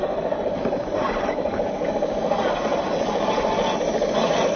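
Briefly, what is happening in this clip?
Scale RC crawler (RC4WD Trail Finder 2 with a 550 brushed electric motor) driving over loose gravel: the motor and geared drivetrain run steadily while the tyres crunch and rattle on the stones.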